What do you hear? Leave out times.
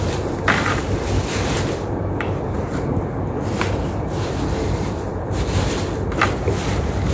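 Shredded-paper crinkle filler rustling as hands rummage through it in a wicker hamper.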